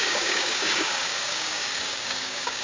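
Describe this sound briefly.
Food sizzling loudly as it fries in hot oil in a steel wok over a wood fire, with a metal ladle scraping and clinking against the pan as it is stirred.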